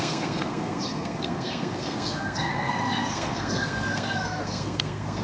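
A rooster crowing once, a long drawn-out crow starting a little before halfway and sagging slightly in pitch as it ends, with short high bird chirps around it.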